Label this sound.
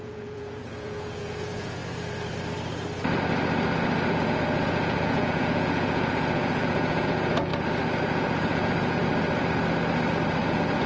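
sawmill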